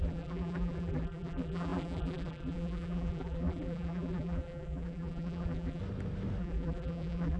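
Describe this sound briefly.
Racing speedboat's engine running steadily at speed, recorded on board.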